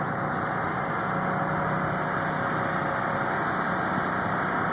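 Truck-mounted crane's engine running steadily, a constant hum with a few faint steady tones.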